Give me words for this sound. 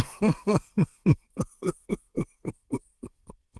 Sound effects > Human sounds and actions
Man- Smug laugh 1
A man's smug, obnoxious laugh.
British, chuckles, evil, human, man